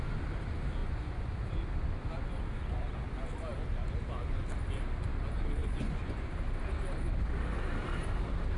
walking in the Street, Construction Sound, Birds sound, Traffic Sound, Environmental sounds
Please turn up the volume
Binaural recordings, Zoom H4n+ Soundman OKM II